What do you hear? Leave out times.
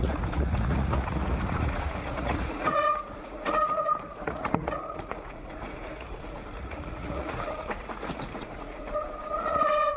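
Mountain bike riding down a dirt forest trail: tyres rolling over dirt and leaves, the bike rattling over bumps, and wind buffeting the microphone.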